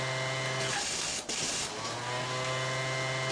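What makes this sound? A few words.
sewing machine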